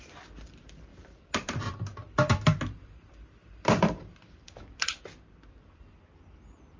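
A run of short clicks and knocks in a small tiled room: a clatter of several about one and a half seconds in, one sharper knock about three and a half seconds in, then a couple of light clicks.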